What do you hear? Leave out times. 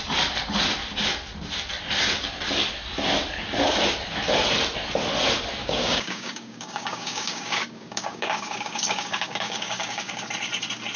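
Rapid, irregular scratching and scraping strokes of hand work at a plywood wall and board ceiling, with small clinks.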